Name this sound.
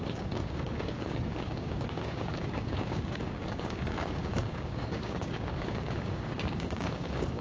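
rain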